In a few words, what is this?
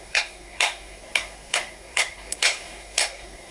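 spoon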